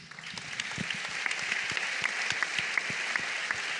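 Audience applauding, starting at once and quickly swelling to a steady clatter of many hands, with a few sharp single claps standing out.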